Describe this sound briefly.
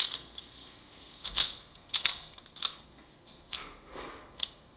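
Plastic 3x3 Rubik's cube turned rapidly by hand during a speedsolve: fast runs of clicking layer turns in bursts, broken by short pauses between groups of moves.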